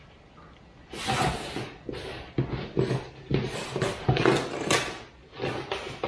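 Handling noises at a workbench: a quick, irregular run of rustles and knocks, starting about half a second in.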